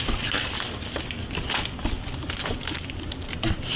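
Folded printed cardboard packaging insert crinkling and rustling as it is handled and unfolded, in a run of scattered sharp crackles, with a louder one about halfway and another near the end.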